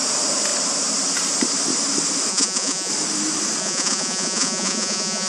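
Steady high-pitched drone of an insect chorus, with one sharp click near the end.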